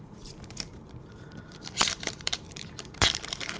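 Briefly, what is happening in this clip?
Foil wrapper of a Panini Prizm trading-card pack being torn open and crinkled by gloved hands.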